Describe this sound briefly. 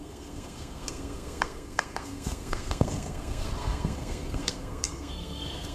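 Cotton fabric rustling under the hands, with scattered small clicks and ticks, as elastic is worked into a sewn casing along a gathered dress edge.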